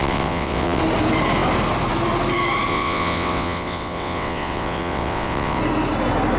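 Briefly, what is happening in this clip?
JR Hokkaido 721 series electric train pulling into the platform.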